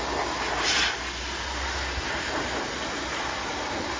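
High-velocity dog grooming dryer blowing air through its hose into a Samoyed puppy's coat: a steady rush of air, with a brief louder hiss about a second in.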